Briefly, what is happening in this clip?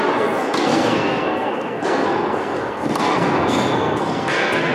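Tennis rally: racket strikes and ball bounces echoing in a large indoor hall.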